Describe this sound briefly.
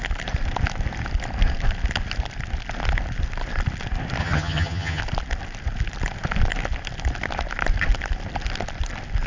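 Skis running over snow, heard from a GoPro Hero3 Black: a steady crackling rush with many small knocks and a strong low rumble.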